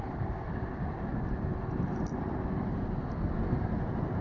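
Jet engines of a twin-engine wide-body airliner running as it moves along the runway: a steady low rumble that grows slightly louder, with wind on the microphone.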